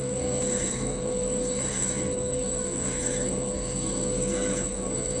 room, Novigrad, Croatia - air conditioning